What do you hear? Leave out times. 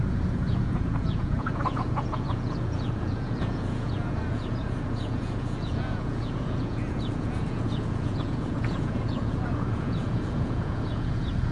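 Free-roaming chickens and roosters clucking now and then.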